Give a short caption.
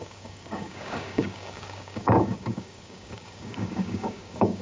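Several separate knocks and taps on wood from hands working at a wooden sign board while standing on a wooden ladder.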